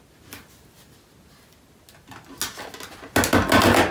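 Paper being handled on a craft table: rustling and crinkling that starts about two and a half seconds in and turns into a loud, fast crackle near the end.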